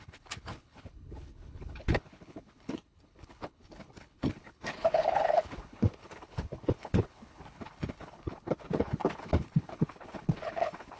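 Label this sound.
cleaning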